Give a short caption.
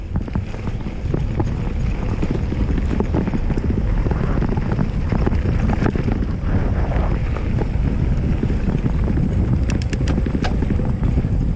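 Wind on a GoPro Hero 5 Session's microphone mixed with the rumble of a Polygon Siskiu D5 mountain bike's tyres rolling fast over a dirt trail. The noise is loud and steady throughout.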